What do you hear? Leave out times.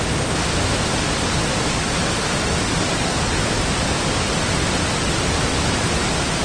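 Steady rushing of a small waterfall on a mountain stream.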